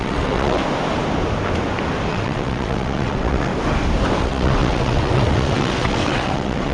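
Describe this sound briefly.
Ocean surf washing and churning against a rock ledge, steady throughout, with wind buffeting the microphone.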